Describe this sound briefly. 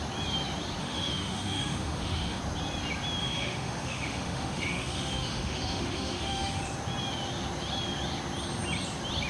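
Several songbirds singing and calling together.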